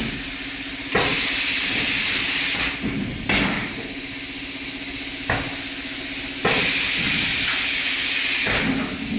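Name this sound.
spray gun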